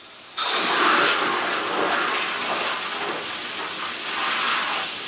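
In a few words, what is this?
arc welder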